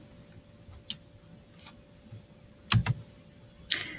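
A few short, sharp computer clicks from a mouse or keyboard being used to advance the slides: one right at the start, a softer one about a second in, a quick pair about three seconds in, and one near the end, over a faint steady hum.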